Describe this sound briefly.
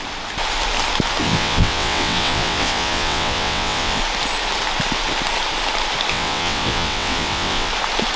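Steady rain falling, with scattered louder single drops.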